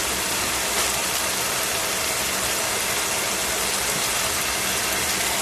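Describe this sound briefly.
Pork chops frying in oil in a stainless steel pan: a steady sizzle with scattered pops and crackles, and one sharp snap late on.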